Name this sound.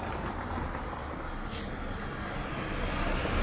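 motor vehicle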